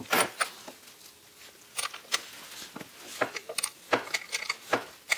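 Irregular small metallic clicks and clinks as the terminal connections on a golf cart's lead-acid battery bank are worked loose by hand, the sharpest click about a third of a second in.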